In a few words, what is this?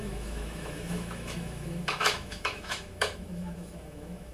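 office chair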